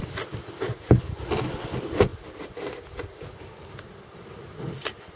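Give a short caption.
A few sharp knocks and thumps from the camera being handled and repositioned.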